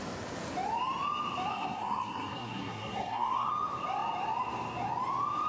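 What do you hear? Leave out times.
Emergency vehicle siren on a city street, sounding a run of short rising whoops, often in close pairs, over traffic noise.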